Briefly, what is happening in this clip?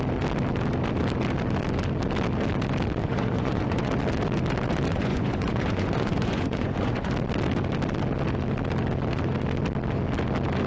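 Suzuki C1800R cruiser's V-twin engine running steadily as the bike rides along at road speed, with wind buffeting the microphone.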